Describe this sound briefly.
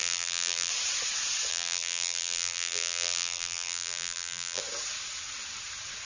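Snakehead fish pieces sizzling in hot oil in an iron kadai, stirred and scraped with a metal spatula.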